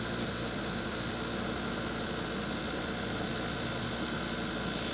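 Industrial high-speed lockstitch sewing machine running continuously while test-sewing a single layer of fabric, a steady whir that gets a little louder in the last second or so.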